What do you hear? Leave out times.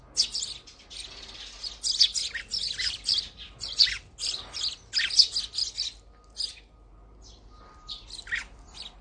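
Eurasian tree sparrows chirping: clusters of quick, high chirps come again and again with short pauses between.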